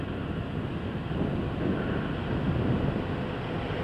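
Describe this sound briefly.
Vintage V 200 033 diesel-hydraulic locomotive (DB class 220), with a class 212 diesel coupled behind, hauling a passenger train as it approaches: engine drone and rail rumble growing steadily louder.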